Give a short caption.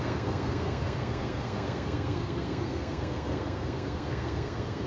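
Freight train cars rolling past at steady speed: a continuous rumble of steel wheels on rail. The train is a mixed manifest of tank cars, hoppers and boxcars.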